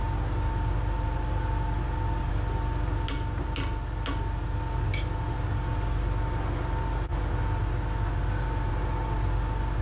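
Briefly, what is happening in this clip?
Steady machine hum with a constant tone.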